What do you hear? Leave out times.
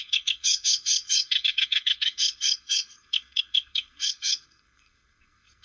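Sedge warbler singing: rapid strings of short, varied notes. A first phrase is followed, after a brief pause, by a long unbroken run.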